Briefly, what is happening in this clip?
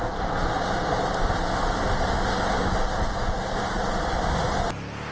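Mercedes-AMG G 63's twin-turbo V8 running on the road, in several spliced takes that start and stop abruptly.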